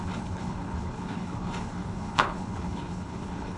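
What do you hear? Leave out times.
Scattered light clicks and taps at irregular intervals as a cat bats and grabs at a feather toy on an artificial-grass scratcher, over a steady low hum.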